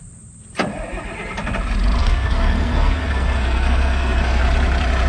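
Diesel tractor engine starting: a click about half a second in, then the engine catches, builds up over about a second and settles into a steady idle.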